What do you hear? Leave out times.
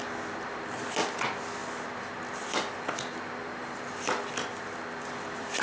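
Tarot cards being laid down one at a time on a table.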